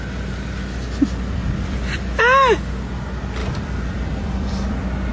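A toddler's short squeal, its pitch rising then falling, about two and a half seconds in, over the steady low hum of a car idling with the cabin fan running.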